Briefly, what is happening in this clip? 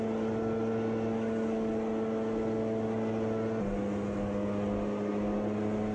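Leaf blower running steadily at high speed, blowing edging debris and grass clippings off concrete sidewalk and driveway.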